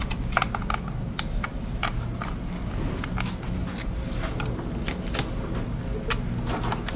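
Irregular light metallic clicking as the worm-drive screw of a hose-clamp style piston ring compressor is tightened around a piston with a small nut driver, over a low steady hum.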